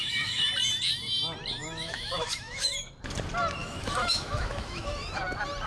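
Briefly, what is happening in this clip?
Birds calling, many short calls overlapping one another.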